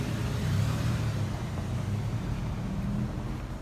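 A car driving past on the street: a low rumble of engine and tyres that is loudest about half a second in and then eases off.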